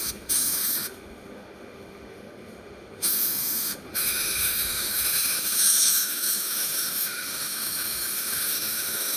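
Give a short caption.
Dental three-way air-water syringe spraying onto prepared teeth in hissing blasts.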